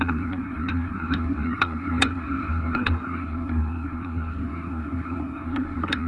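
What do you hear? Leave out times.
Steady low rumble and hum picked up by a camera mounted on a moving bicycle, with many short sharp clicks and knocks scattered through it as the bike rolls over the path.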